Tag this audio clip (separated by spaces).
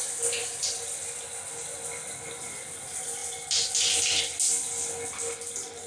having bathroom